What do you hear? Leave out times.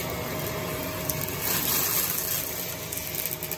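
Vacuum cleaner running with a steady motor whine and the irregular rattle and scrape of debris being sucked up.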